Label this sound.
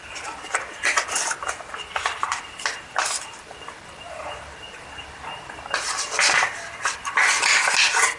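paper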